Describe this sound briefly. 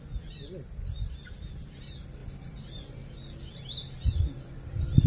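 Small birds chirping in many short, quick calls over a steady high drone.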